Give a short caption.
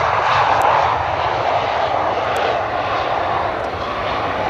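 A Eurofighter Typhoon's twin EJ200 turbofan jet engines running as the fighter moves along the runway.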